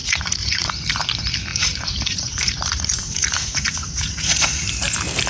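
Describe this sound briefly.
Puppies eating wet mash from a stone trough.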